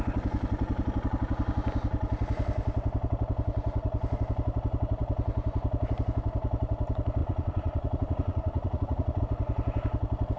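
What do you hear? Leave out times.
Royal Enfield Himalayan's 411 cc single-cylinder engine idling steadily, with even firing pulses and no revving.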